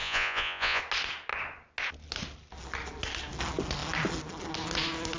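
Scattered sharp hand claps and taps. A brief gap about one and a half seconds in, then more irregular taps, and a steady thin buzzing drone sets in near the end.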